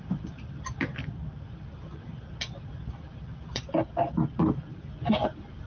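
Scissors snipping fabric strips and the fabric being handled on a cutting mat: a scatter of short, sharp clicks, with a quick run of snips about three and a half to four and a half seconds in.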